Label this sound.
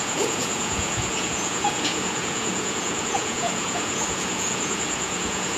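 dog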